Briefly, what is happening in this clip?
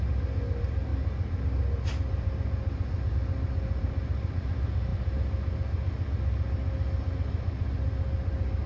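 Amtrak passenger train led by a GE P42DC diesel locomotive pulling into a station and rolling past.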